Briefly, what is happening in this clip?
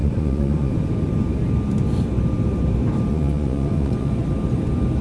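Airliner cabin noise in flight, heard from inside at a window seat: a steady, deep rush of engine and airflow noise, with a faint steady hum of a couple of higher tones over it.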